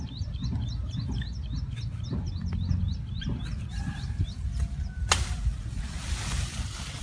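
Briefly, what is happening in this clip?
Dry bark slabs and wooden sticks handled on grass.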